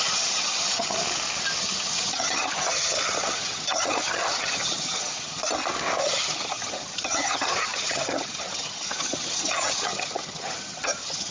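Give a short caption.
Flat green beans frying in oil and spice paste in a metal pot, sizzling while a metal spatula stirs them, scraping and clicking against the pot again and again.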